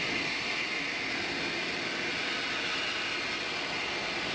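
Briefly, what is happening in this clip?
Outboard motor of a small fishing boat running steadily under way, a loud, even rushing drone.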